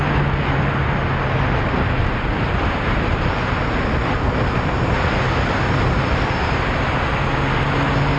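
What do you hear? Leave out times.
Yamaha Fazer motorcycle riding at speed, with heavy wind rush on the microphone over the engine.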